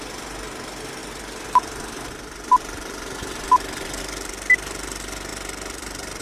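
Old film projector running with a steady mechanical rattle. Over it come four short beeps about a second apart: three at the same pitch, then a fourth higher one.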